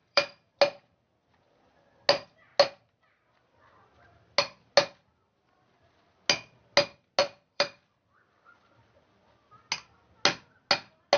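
Hammer striking the back of a machete blade to chop through the plastic bristles of a PET-bottle broom: sharp, ringing metal-on-metal blows, in short runs of two to four about half a second apart, with pauses between runs.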